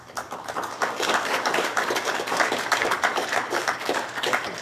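Audience applauding, many hands clapping at once. It starts suddenly, holds strong for several seconds and dies away near the end.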